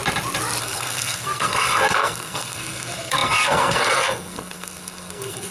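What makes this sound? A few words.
spatula stirring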